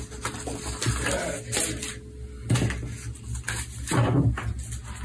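Paper sticker sheets shuffled and rustling while a hand smooths a sticker down onto a journal cover, with scattered light knocks and one louder thump about three and a half seconds in.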